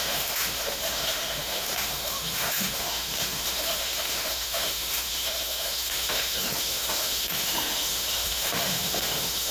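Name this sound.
frying food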